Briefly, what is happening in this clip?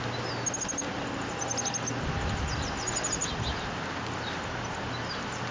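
Songbird chirps.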